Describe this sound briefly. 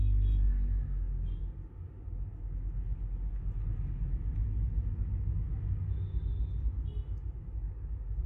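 Steady low rumble with scattered light clicks and rubbing as a soldering tool works the charging jack's pins on a phone circuit board.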